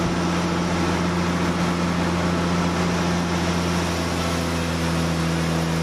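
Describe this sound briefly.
Large band sawmill and the stationary diesel engine driving it running with a steady drone.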